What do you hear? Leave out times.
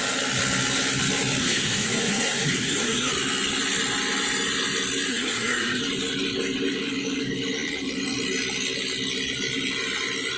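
Motorcycle-tricycle engine running steadily under a broad hiss.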